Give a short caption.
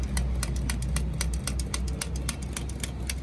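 A steady low engine drone with a rapid, even run of sharp ticks over it.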